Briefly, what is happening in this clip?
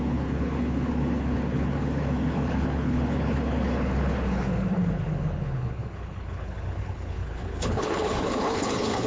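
Kioti RX7320 tractor's diesel engine running as it moves over gravel with the loader bucket lowered.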